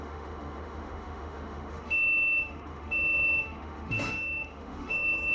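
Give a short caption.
Passenger train door's closing warning.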